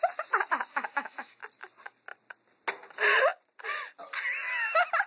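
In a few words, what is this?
aerosol spray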